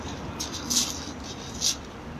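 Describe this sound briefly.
Feet shuffling and pivoting on loose gravel during sparring.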